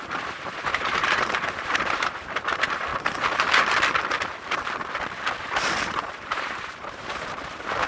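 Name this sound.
wind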